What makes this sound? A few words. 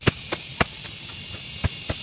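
hoe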